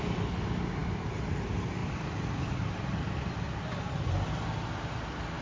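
Heavy diesel vehicle engine running steadily at idle, a low even rumble, over street traffic noise.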